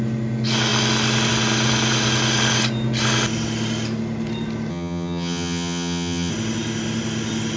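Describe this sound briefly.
Surgical power drill driving a step drill over a guide wire through the fibula and tibia. It runs in bursts.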